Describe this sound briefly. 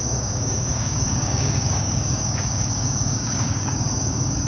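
Steady chorus of insects, a continuous high trill, with scattered soft rustles and clicks over it.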